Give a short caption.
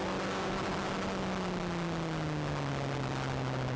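Ford Fiesta XR2i's 1.8-litre 16-valve four-cylinder engine, heard from inside the cabin while being driven hard on track.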